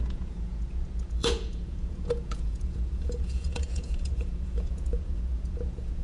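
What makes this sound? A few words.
pliers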